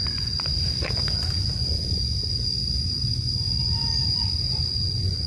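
An insect's steady, unbroken high-pitched call over a low wind rumble, with a couple of faint clicks.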